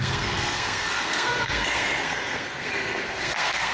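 Ice hockey play in an echoing arena: a dull thud against the boards just after the start, then sharp stick-and-puck clacks, the loudest about three seconds in.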